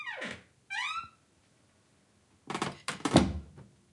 Closing squeaky door
closing a squeaky door
close, closing, clunk, creak, creaky, door, open, opening, shut, squeak, squeaky, wood, wooden